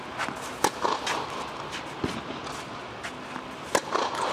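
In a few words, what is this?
tennis ball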